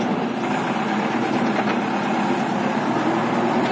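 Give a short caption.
Diesel engines running steadily: a backhoe loader working its bucket, with a farm tractor's engine idling alongside.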